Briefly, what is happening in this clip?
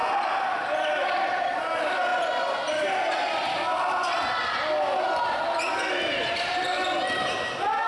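Live basketball play in a gym: the ball bouncing on the hardwood court, under a steady mix of indistinct voices from players and sideline, echoing in the large hall.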